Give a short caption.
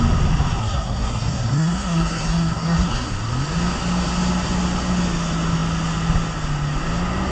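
Jet ski engine running under way.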